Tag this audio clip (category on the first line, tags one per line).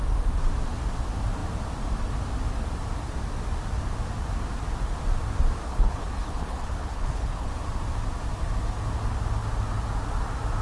Soundscapes > Nature
meadow
natural-soundscape
phenological-recording